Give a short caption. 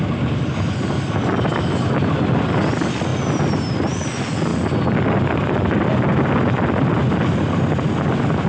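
Engine of a Vietnamese farm vehicle (công nông) running steadily while it drives along the road, mixed with road noise.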